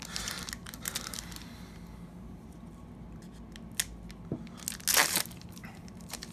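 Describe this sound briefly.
Wrapper of an Upper Deck hockey trading card pack being torn open and crinkled by hand.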